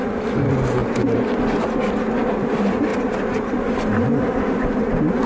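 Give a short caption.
Honeybees buzzing steadily around their disturbed comb as it is cut out of a tyre: a continuous low hum.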